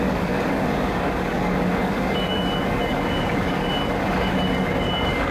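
Steady low hum and rumble of a passenger train at the station, with a thin steady high whine joining about two seconds in. A few light clicks come near the end.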